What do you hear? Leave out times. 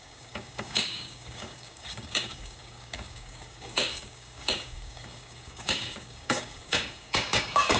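A metal utensil stirring diced apples and pears in a stainless steel pan.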